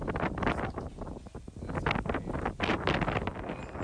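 Wind buffeting the microphone: a loud, gusty rumble that rises and falls.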